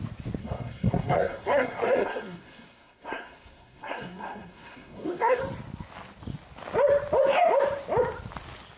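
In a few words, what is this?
dog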